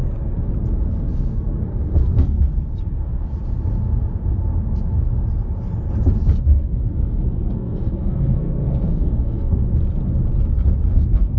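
Car driving on the road, a steady low rumble of road and engine noise with a few faint clicks.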